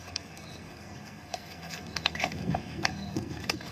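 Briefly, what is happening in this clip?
Scissors cutting into a thin plastic drink bottle: a run of irregular sharp snips and plastic crackles.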